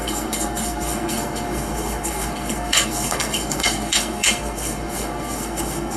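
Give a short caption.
Pastry brush rubbing melted butter into the cups of a metal flower-shaped cake pan.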